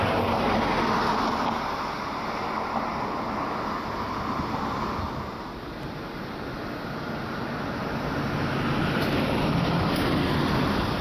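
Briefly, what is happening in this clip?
Passing road traffic.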